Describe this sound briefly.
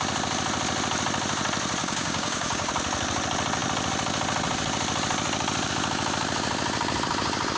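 Single-cylinder diesel engine of an irrigation water pump starting up.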